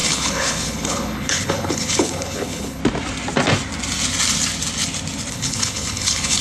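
Small cosmetic package being handled and opened by hand: a few light clicks and a louder double tap about halfway through, over a low steady room hum.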